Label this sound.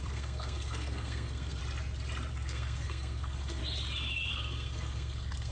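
running water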